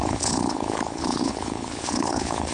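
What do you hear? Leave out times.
Domestic cat purring: a steady rough rumble with occasional brief crackles.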